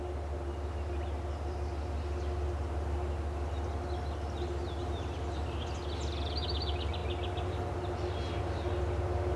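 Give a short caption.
Approaching Amtrak train's GE P32AC-DM diesel locomotives, heard as a distant low rumble with a steady hum that grows louder.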